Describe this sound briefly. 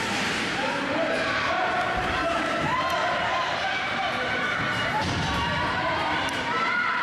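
Spectators in an ice arena calling out and cheering over each other, with a few sharp clacks from the play on the ice.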